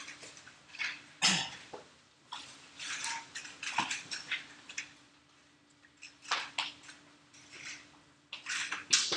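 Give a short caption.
Irregular rustling, clicks and light clatter in a room.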